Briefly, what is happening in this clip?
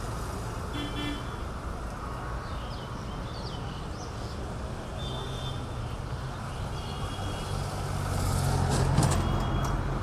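Busy road traffic, engines running in a steady rumble.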